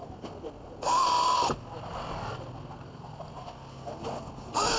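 Electric drill driving screws into a plastic camera mount base: two short runs of the motor whine, the first a little over a second in and the second near the end, where the pitch falls as the drill stops.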